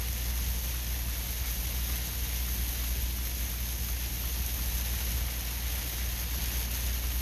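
Semi-truck cab interior while driving at speed: a steady low engine drone with road and wind noise.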